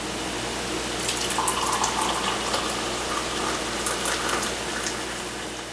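Coffee poured from a stainless steel percolator into a ceramic mug: a stream of liquid splashing into the cup with small clicks and spatters. It starts about a second in and fades near the end.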